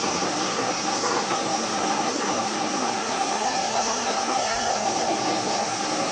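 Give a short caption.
A Sound Transit Link light rail car running along its track, heard from inside the car: a steady running noise.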